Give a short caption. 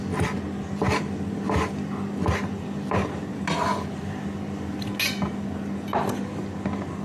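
A cleaver cutting soft vegetarian chicken on a thick wooden chopping block.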